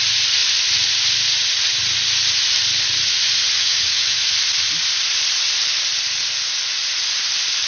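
Marinated pork sizzling steadily as it stir-fries in a large aluminium wok, a continuous hiss.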